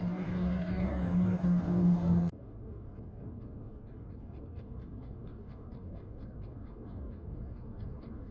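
A loaded semi-truck passing close by, its diesel engine droning loud and steady, cut off suddenly about two and a half seconds in. Then steady engine and road noise from inside a moving car, with a faint ticking about three or four times a second.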